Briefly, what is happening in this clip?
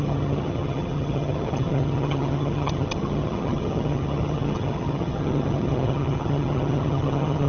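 Car engine and road noise heard from inside the cabin.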